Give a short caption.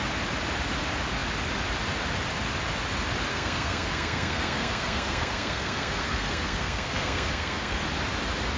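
A large river waterfall running at high, muddy flow, with churning rapids below it: a steady, unbroken rush of falling and tumbling water.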